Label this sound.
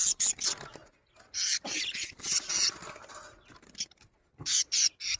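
parrot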